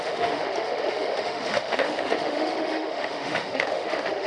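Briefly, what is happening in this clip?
Battery-powered Plarail toy train running: a steady whirring motor and gearbox, with frequent irregular clicks from its wheels on the plastic track.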